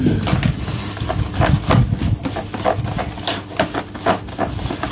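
Powdered fishing-bait mix being stirred with warm water in a container: an irregular run of soft taps and wet squelches, the loudest about two seconds in.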